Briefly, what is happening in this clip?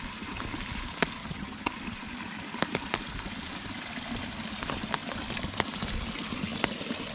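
Steady rain hissing, with irregular sharp taps of drops landing on an umbrella overhead.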